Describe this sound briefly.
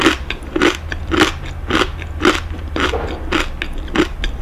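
Close-up crunching of a kakinotane rice cracker being bitten and chewed.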